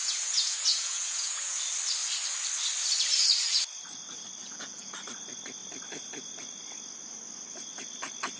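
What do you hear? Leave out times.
Steady, high-pitched chorus of insects with scattered short chirps and clicks.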